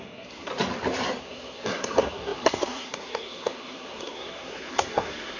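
Roborock S7 MaxV Ultra robot vacuum pulling out of its dock: a steady hum of its running motors, with a quick run of clicks and knocks for a few seconds from about half a second in as it moves off the dock.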